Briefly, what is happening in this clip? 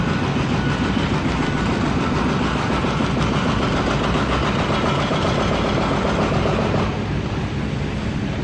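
Hitachi ZX870 high-reach demolition excavator's diesel engine running under load with a steady low drone, over a continuous rumbling, crunching noise of concrete silo walls being broken and debris coming down.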